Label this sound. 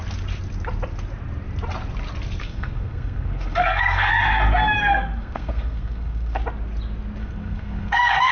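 rooster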